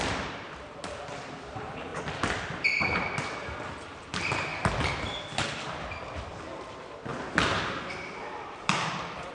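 Nohejbal ball being kicked, headed and bouncing on a wooden sports-hall floor: a series of sharp impacts that echo in the large hall, the loudest near the start and about three quarters of the way through, with short high squeaks of sneakers on the floor in between.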